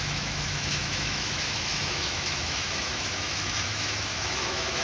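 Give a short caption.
Heavy rain falling steadily on a sheet-metal roof and the wet street, with a steady low hum underneath.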